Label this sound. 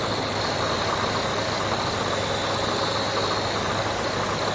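cricket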